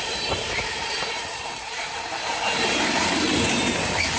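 Freight cars of a manifest train rolling past close by, their steel wheels rumbling and clacking on the rails, growing louder about three seconds in.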